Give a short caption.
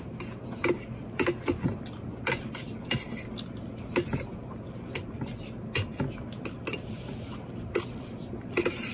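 Close-miked chewing of broccoli.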